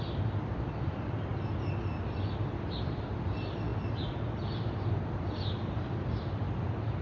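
Small birds chirping, short high calls coming about once or twice a second, over a steady low hum.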